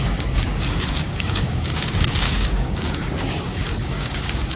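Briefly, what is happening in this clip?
Rapid, irregular clicking of a 6x6 speed cube's plastic layers being turned fast by hand.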